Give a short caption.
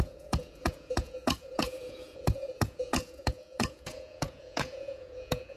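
Small hatchet chopping a thin wooden branch.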